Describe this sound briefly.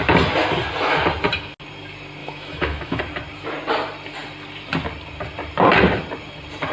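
Hands kneading crumbly pearl-millet (bajra) flour with warm water in a stainless steel plate: fingers rubbing and scraping the dough against the metal in irregular strokes.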